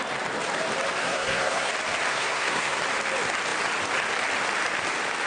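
Studio audience applauding steadily, with a few voices mixed in.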